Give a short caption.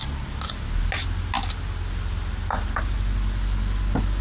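Knife blade knocking on a wooden cutting board as vegetables are sliced, about eight sharp, irregularly spaced clicks over a steady low hum.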